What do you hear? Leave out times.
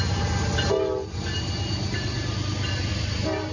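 Norfolk Southern diesel freight locomotives approaching and passing at the head of an intermodal train: a steady low engine rumble that builds.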